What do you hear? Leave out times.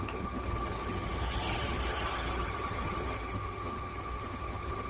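Steady low hum and hiss with a constant high-pitched whine held for most of the stretch, unchanging throughout.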